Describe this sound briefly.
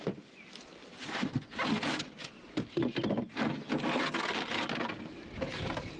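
Polystyrene nuc box being opened and its wooden frames handled.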